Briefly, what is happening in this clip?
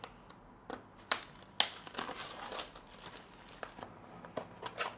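Rustling and crinkling of a paperboard product box and its plastic wrapping as hands handle and open it, with scattered sharp taps and clicks of the card.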